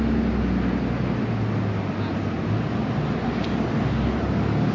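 Siemens SD660 light rail train (TriMet MAX Type 2), two cars coupled, running past on street track with a steady low hum.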